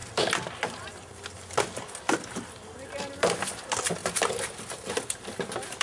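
SCA rattan swords striking shields and armour during armoured sparring: irregular, sharp wooden cracks and knocks, some coming in quick flurries of two or three.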